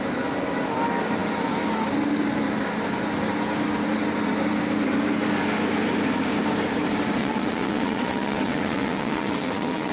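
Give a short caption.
Engine of a piling rig running steadily, an even mechanical drone with a constant low hum.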